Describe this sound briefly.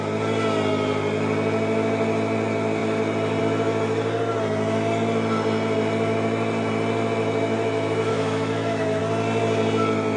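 An engine running steadily at a constant speed, with no revving or change in pitch.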